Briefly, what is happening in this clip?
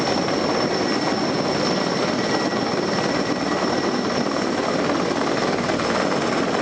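Heavy-lift crane helicopter flying close by, its rotor and turbine noise steady and unbroken, with a thin high whine over it, heard from inside a car.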